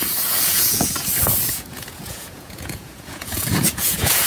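Rolled paper poster rustling as it is drawn off a cardboard tube and unrolled: a soft hiss of sliding paper, with a light tap about one and a half seconds in. It goes quieter in the middle, then rustles again near the end.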